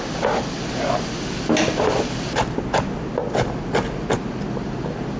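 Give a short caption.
Kitchen knife chopping carrots on a plastic cutting board: a run of irregular sharp knocks as the blade cuts through the carrot and hits the board.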